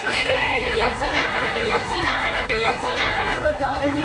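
Several young people's voices talking and shouting over one another at once.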